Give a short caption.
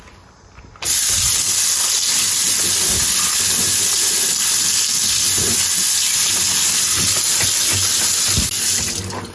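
Kitchen tap running into the sink in two steady stretches. Between them comes a stretch of irregular knocking and rubbing, as of things being washed and handled in the sink.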